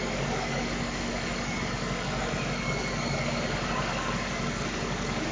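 London double-decker bus engine idling, a steady low hum with an even hiss that does not change.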